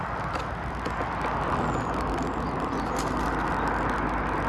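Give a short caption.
A distant vehicle passing.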